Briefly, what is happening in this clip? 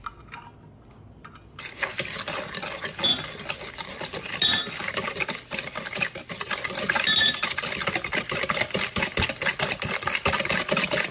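Wire whisk beating a batter in a stainless steel mixing bowl.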